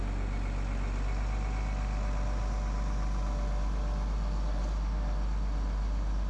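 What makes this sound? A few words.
motor grader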